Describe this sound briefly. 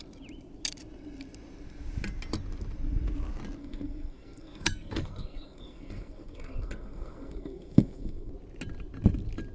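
Brass pipe fittings and a CO2 regulator clinking and clicking as they are handled and tightened onto a CO2 tank valve with tongue-and-groove pliers, over a steady low hum.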